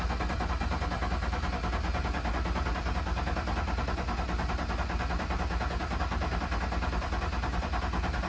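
Turbocharged BMW M50 inline-six being turned over by its starter motor at about 190 rpm without firing, the fuel pump relay pulled: priming the oil system of a freshly built engine while oil pressure builds. The cranking stops at the very end.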